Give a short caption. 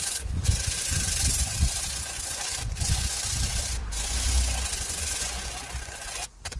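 Sandpaper rubbed by hand along a wooden axe handle.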